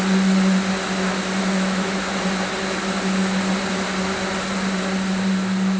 Žalgirio Arena, Karaliaus Mindaugo pr., Kaunas, Lithuania - Large air turbine
Stereo recording of a large air turbine / pump humming loudly underneath the venue. Recorded with ZOOM H5.